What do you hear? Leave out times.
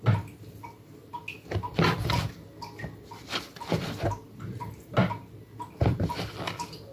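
Hands pressing and turning raw pork chops in a flour and cornstarch dredge in a plastic tub: irregular soft pats, rustles and scrapes against the plastic as the meat is coated.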